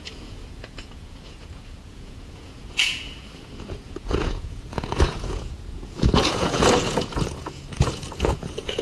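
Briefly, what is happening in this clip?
Footsteps crunching in snow and dry sticks being handled, with scattered crunches and knocks.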